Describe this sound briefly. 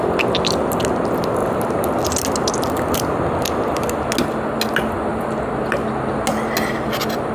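Soy-marinated raw blue crab squeezed by hand, the shell crackling and the soft meat squishing out wetly.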